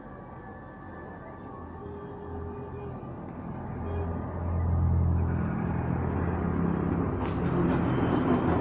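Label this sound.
vehicle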